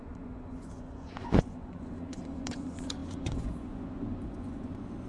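Road and engine noise inside a moving car's cabin: a steady low rumble with a steady hum. A loud knock about one and a half seconds in, then several lighter clicks, as the camera is handled and set in place.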